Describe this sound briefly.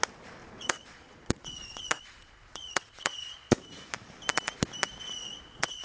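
Consumer fireworks cake firing aerial shots, a rapid series of sharp bangs and pops with short whistles between them.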